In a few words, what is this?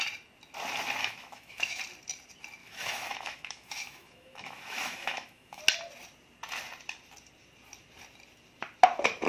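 dried ginger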